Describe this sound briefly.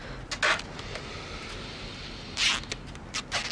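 Adhesive tape being pulled off the roll and wrapped on, in about half a dozen short rasping pulls.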